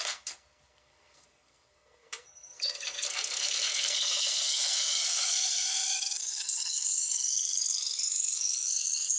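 A few sharp metallic clicks at the lathe chuck. About two and a half seconds in, a Veritas dowel maker starts cutting a spinning square wood blank down to a 3/8-inch dowel: a loud, steady rasping whir with a whine that rises in pitch from about five and a half seconds in.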